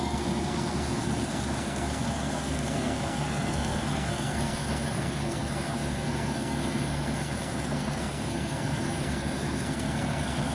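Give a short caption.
Tractor diesel engine running steadily under load while it drives a tractor-drawn wheat straw reaper that cuts and chops stubble into straw. The engine and machinery make one steady, unchanging drone.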